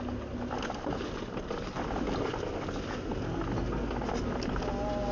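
4x4 crawling slowly up a rocky trail: a steady low engine drone under irregular knocks and rattles of the body and suspension as the tyres go over the rocks, with one sharp knock about a second in.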